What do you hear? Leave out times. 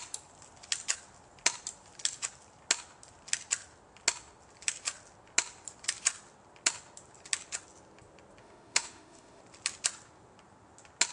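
Airsoft pistol firing shot after shot: sharp snaps at an uneven pace, sometimes two or three in quick succession, with short pauses between.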